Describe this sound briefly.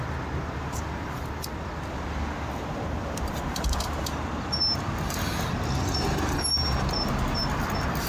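Street traffic: a steady low rumble of vehicles.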